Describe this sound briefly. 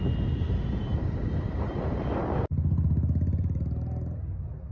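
Riding on a motorcycle: wind buffeting the microphone over the motorcycle's engine and road noise.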